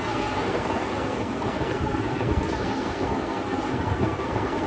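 Steady low mechanical rumble with a faint hiss, running evenly throughout with no distinct knocks or clicks.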